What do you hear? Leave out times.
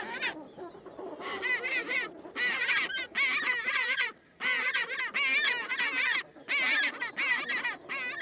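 Penguin colony calling.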